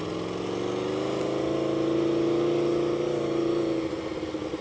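2015 Aprilia Tuono V4's V4 engine through a GPR Thunderslash exhaust with the baffles out, heard from the rider's seat. The revs climb gently under light throttle, hold for a second or two, then drop about three and a half seconds in and settle to uneven low revs.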